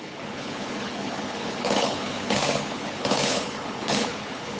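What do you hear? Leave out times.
Small three-speed electric motor running on its highest setting with sandpaper taped to it, grinding against the skin of a leg.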